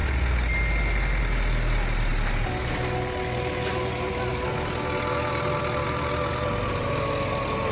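Tractor diesel engine running steadily as it hauls a heavily loaded trolley, its deep rumble easing about two and a half seconds in.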